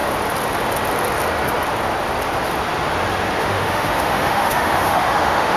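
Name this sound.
rustling leaves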